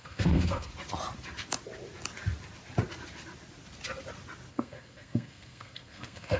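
A Samoyed dog and a Bengal cat scuffling: faint, scattered soft thumps and scrapes, the loudest about half a second in.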